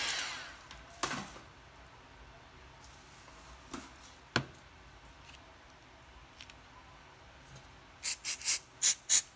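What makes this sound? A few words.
heat gun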